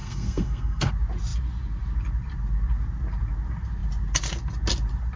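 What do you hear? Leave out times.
DAF XF 510 truck on the road, heard inside the cab: a steady low engine and road noise, with a few short sharp clicks and rattles.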